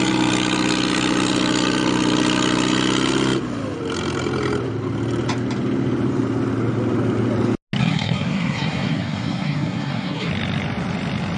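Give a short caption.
A Farmall M tractor's four-cylinder engine runs hard under load with a steady pitched drone.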